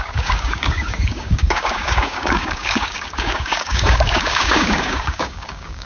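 Hooked tararira (wolf fish) thrashing and splashing in the water beside the boat as it is reeled in, in irregular splashes with short sharp clicks.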